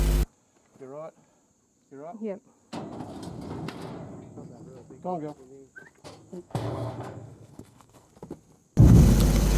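Mostly near silence, broken by a few faint short wavering calls: two about half a second in and a second apart, and another about four and a half seconds in, with faint scuffling between them. A low hum starts and stops at either end.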